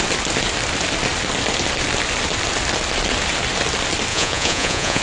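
Light rain falling steadily: an even hiss with a dense patter of small drop ticks on the tarp flysheet overhead.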